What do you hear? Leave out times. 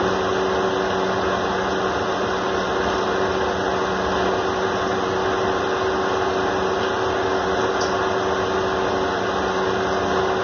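Steady electrical hum over a faint hiss, unchanging throughout.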